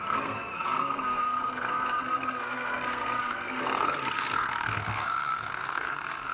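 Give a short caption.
Small two-stroke petrol engine of a radio-controlled model race boat running at high revs as it speeds across the water.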